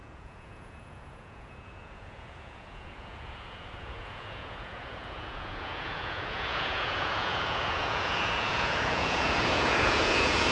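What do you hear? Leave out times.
Jet airliner's underwing turbofan engine heard from inside the cabin on the approach to landing: a rushing noise with a wavering whine.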